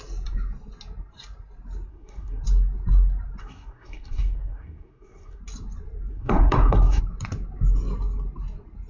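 Trading cards being handled and sorted on a table: light clicks and rustles of card stock with soft low thuds, and a quick cluster of three or four sharp clicks about six seconds in.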